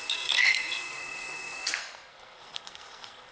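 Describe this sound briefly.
A few light clicks and handling noises.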